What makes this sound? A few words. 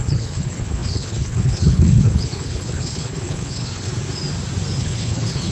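bird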